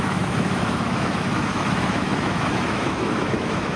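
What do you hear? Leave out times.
A miniature-railway diesel locomotive hauls the passenger train at a steady pace, with an even engine drone and the running noise of the train. Wind buffets the microphone on the moving carriage.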